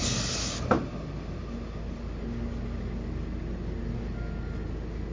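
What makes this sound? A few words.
steam iron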